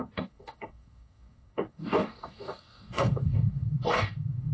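Toothed lower sprocket of a Mud Buddy mud motor's lower unit being handled by hand at its shaft: a run of light clicks and knocks, a short metallic ring about two seconds in, and the loudest knock about four seconds in. A low steady hum starts about three seconds in.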